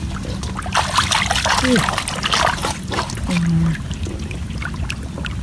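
Muddy puddle water splashing and pouring as it is scooped out by hand, a burst of sloshing for about two seconds starting a second in. Brief low vocal sounds come in between.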